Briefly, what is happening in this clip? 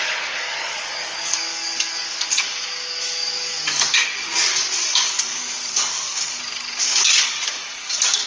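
Automatic gear cold-forging press line in operation: a steady machine hum with irregular metallic clicks and knocks from the feed mechanism.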